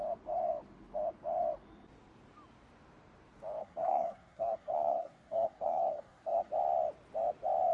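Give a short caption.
Spotted dove giving its rapid bowing 'gù' coo.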